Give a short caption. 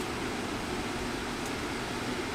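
Steady outdoor background noise: an even roar with no distinct events, holding the same level throughout.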